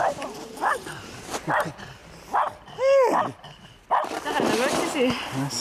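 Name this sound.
dog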